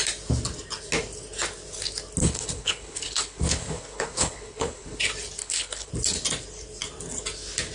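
Small plastic-bagged craft kits being handled and set down: faint, irregular light clicks, taps and rustles, with a few soft thumps.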